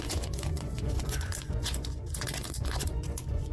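Foil trading-card booster pack wrapper crinkling and tearing as it is opened by hand, in clusters of short crackles.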